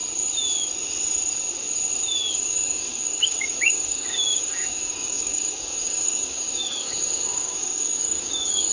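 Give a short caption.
A steady, high-pitched drone of forest insects.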